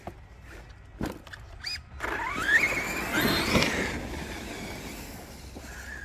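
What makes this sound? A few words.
RC car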